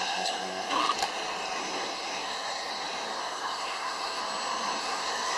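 Small electric motor and propeller of a GWS Pico Tiger Moth RC biplane buzzing steadily in flight, a little louder near the end as it comes closer. A few light clicks about half a second in.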